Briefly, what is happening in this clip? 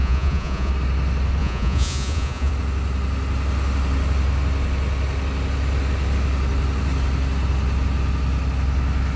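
Big truck's engine running steadily as a low drone, heard from inside the cab while it drives slowly.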